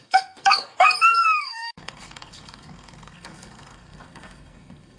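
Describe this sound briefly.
A husky whining and howling in a long run of high, wavering cries that slide up and fall away, one after another.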